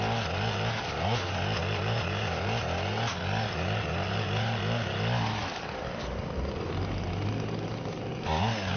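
Stihl FS-561C clearing saw's two-stroke engine running hard as its mulching blade cuts blackberry bramble, its pitch wavering up and down with the load. A little past halfway it drops back for about three seconds, then revs up again near the end.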